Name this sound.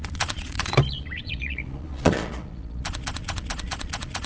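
knocks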